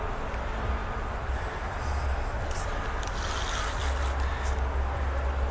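Steady low rumble throughout, with a spinning reel being cranked as a hooked fish is played on the line.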